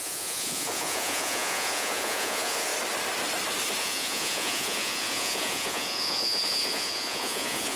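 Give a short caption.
Double-headed JR Freight EF66 electric locomotives hauling a container freight train past.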